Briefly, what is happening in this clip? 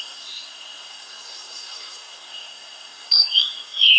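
Woodland songbirds singing.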